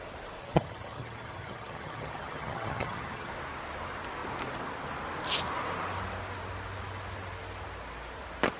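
Outdoor background with a low rumble that swells over several seconds and fades, like a vehicle passing. Three sharp clicks are spread through it, the last near the end.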